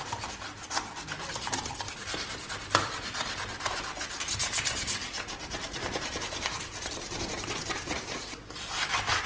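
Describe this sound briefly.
Hand wet-sanding of painted sheet-steel toy parts with wet-and-dry sandpaper: a gritty rubbing in rapid back-and-forth strokes that goes on in spells, louder in some stretches than others.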